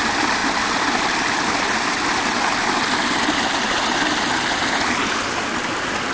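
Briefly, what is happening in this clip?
Creek water spilling over a small rock ledge.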